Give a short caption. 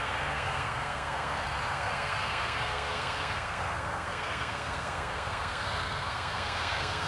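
Two Garrett TPE331 turboprop engines of a Fairchild Swearingen Metro 23, turning five-blade propellers at takeoff power as the aircraft rolls, lifts off and climbs.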